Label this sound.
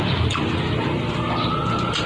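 vehicle engine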